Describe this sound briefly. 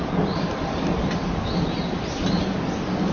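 Small birds chirping and twittering in outdoor ambience.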